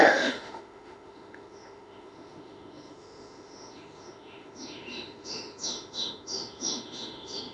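A short breathy burst of noise at the very start, then a songbird singing in woodland: soft high warbling that builds into a run of repeated high notes, about two a second, over the last few seconds.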